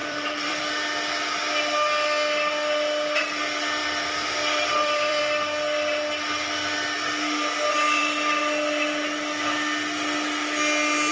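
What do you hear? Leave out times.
An electric motor running steadily, a constant whine with a hiss over it, typical of a woodworking power tool.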